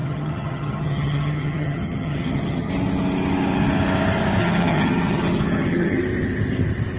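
4WD engine revving under load in soft sand, building to its loudest about four and a half seconds in and then easing off.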